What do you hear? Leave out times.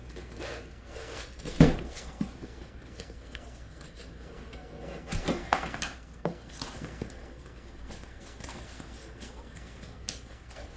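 A large cardboard case of trading-card boxes being manhandled on a table: several dull thumps and knocks as it is set down and shifted.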